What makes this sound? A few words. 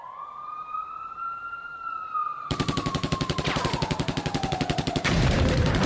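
siren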